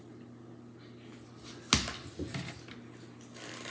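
A single sharp click about two seconds in, followed by a few softer handling sounds, as a stainless steel drink bottle is handled and tipped up to drink.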